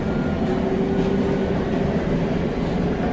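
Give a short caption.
Senboku Rapid Railway 7000 series VVVF-inverter electric train, heard from inside the car while running.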